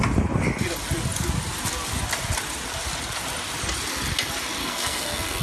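Wind buffeting the microphone of a phone carried on a moving bicycle: a loud, uneven low rumble, with a sharp click about four seconds in.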